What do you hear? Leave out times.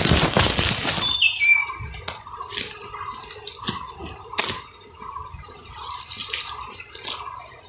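A fishing net rustling and crunching against dry leaves as fish are picked out of it by hand.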